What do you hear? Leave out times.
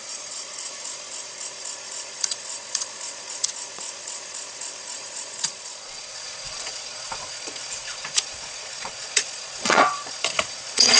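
Scattered small clicks and taps of tools being handled and calculator keys pressed over a faint steady hum.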